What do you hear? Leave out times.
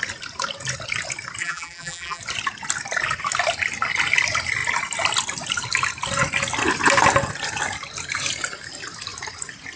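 A thin trickle of water dripping and running off a stick into a cut green bamboo tube, filling it. One sharp knock stands out late on.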